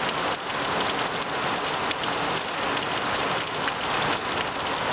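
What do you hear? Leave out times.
Heavy rain falling steadily on trees and a grass lawn: a dense, even patter of drops that keeps on without let-up.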